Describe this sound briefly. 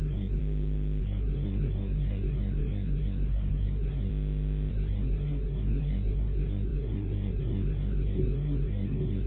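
Steady electrical hum made of several fixed low tones.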